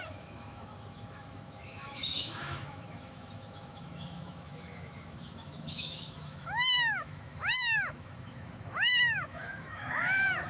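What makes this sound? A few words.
kitten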